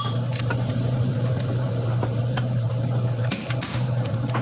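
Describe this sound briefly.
Metal hand tools clinking and tapping now and then over a steady low hum.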